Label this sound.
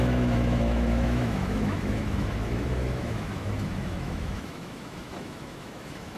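scooter engine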